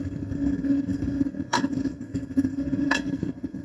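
Kitchenware clinking twice, sharply and about a second and a half apart, over a steady low hum, with a dull thump near the end.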